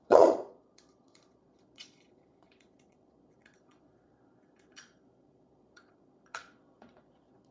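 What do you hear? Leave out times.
Kitchen handling sounds.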